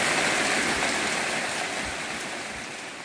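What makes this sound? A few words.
rain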